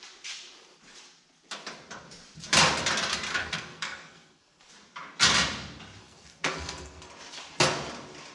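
Steel school lockers being yanked open and banged by hand: about five sharp metal clangs, the loudest about two and a half seconds in, each ringing and fading in the hard hallway.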